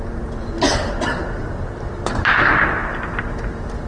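Two short coughs in a quiet hall, the second louder than the first.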